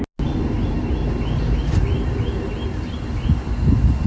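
Outdoor ambience: a faint high chirp repeats about four times a second over a low steady rumble, after a brief cut-out of all sound near the start.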